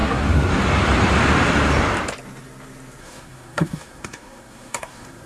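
City street ambience with a low rumble of traffic, cutting off abruptly about two seconds in to a quiet room where a few laptop keyboard keys are tapped sparsely.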